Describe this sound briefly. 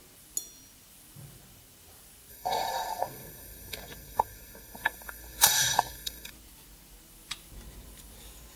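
Scattered small clicks, taps and clinks of pressed-tin and plastic toy boat parts being handled and set down.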